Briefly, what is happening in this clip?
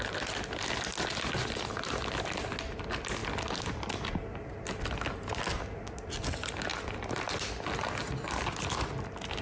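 Plastic bag crinkling and rustling in irregular spells while shredded food is shaken out of it into a stainless-steel bowl. A few sharp knocks are heard along the way.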